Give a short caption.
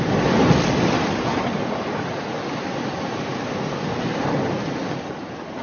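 Ocean waves breaking: a continuous wash of surf that surges and falls back several times.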